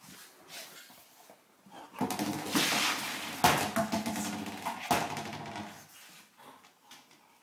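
A large inflatable dog play ball being pushed by a dog across a wooden floor and against a door. It gives a loud rubbing noise with a steady pitch for about four seconds, from about two seconds in, with two sharp knocks.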